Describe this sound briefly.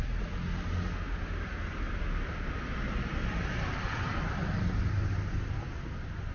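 Street traffic: a car passes.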